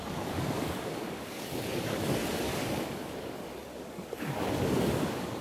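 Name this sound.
ocean waves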